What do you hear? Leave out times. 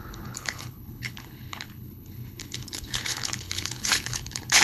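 Foil hockey card pack wrapper crinkling and tearing as it is pulled open by hand.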